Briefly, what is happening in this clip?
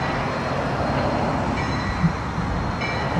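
Sierra Railway No. 3, a 4-6-0 steam locomotive, draws nearer and its rumble slowly grows.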